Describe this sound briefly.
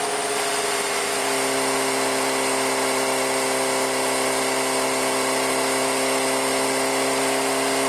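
Suzuki GSX-R600's inline-four engine running at a steady highway cruise.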